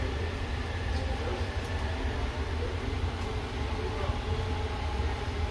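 JFK AirTrain car running along its guideway, heard from inside the car: a steady low rumble with even running noise over it.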